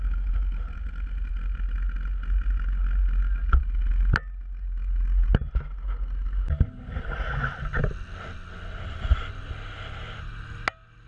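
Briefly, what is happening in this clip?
1971 Thiokol snowcat driving over snow, its engine and tracks running with a steady low rumble and a steady higher whine.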